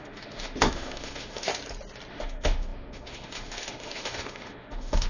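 Scissors cutting a black plastic poly mailer, and the thin plastic crinkling as it is handled, with a few sharp clicks spread through.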